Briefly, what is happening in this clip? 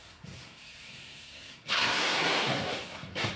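Compressed-air tool hissing in about five separate bursts.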